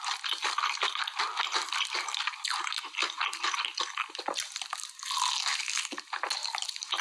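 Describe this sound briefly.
Close-miked chewing and crunching of spicy sauce-glazed fried chicken, a dense run of small crackles with hardly a break.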